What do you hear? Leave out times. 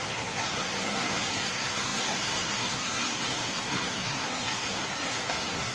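Engine-driven areca-nut peeling machine running steadily while it husks young oven-dried areca nuts, with a dense, continuous rattle.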